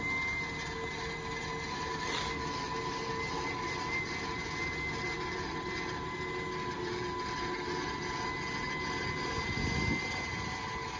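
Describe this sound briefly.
Hydraulic pump of a Ford F-550's Switch-N-Go hooklift system whining steadily under load as it hoists the tilted bed carrying a compact track loader. The truck's engine runs underneath, and there are a few short clanks.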